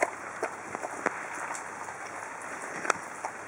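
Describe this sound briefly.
Samoyed dog eating meat chunks from a plastic bowl.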